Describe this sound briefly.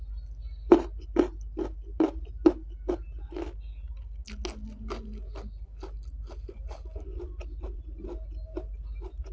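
Close-miked crunching and chewing of raw vegetables dipped in sambal.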